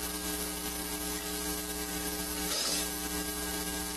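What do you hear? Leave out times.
Steady low electrical mains hum in the recording.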